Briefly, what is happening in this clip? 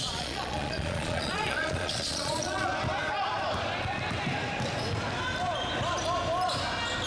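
Basketball game in an echoing gym: the ball bouncing on the court under the chatter and shouts of players and spectators.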